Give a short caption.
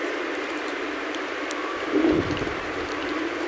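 Crimped terminals being pushed into a white plastic multi-pin connector housing, each latching with a faint small click, over a steady background hiss.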